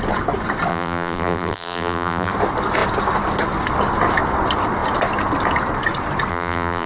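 Olive oil dribbling from a glass bottle onto fish on foil: a faint trickling with scattered small drip ticks, and one sharper tick about one and a half seconds in.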